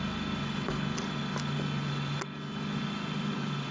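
A steady low hum with a few sharp clicks, the loudest about a second in and another about two and a half seconds in, where the lowest part of the hum drops away.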